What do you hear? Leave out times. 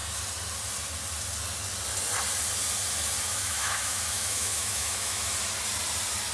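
Doff superheated steam cleaning lance spraying steam onto patio paving slabs as a steady, loud hiss, with a steady low hum underneath. It is the sound of black spots being stripped off the slabs by high-temperature steam, with no chemicals.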